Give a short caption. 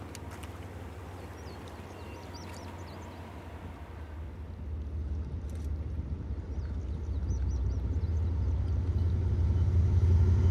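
Diesel-hauled freight train approaching along the track.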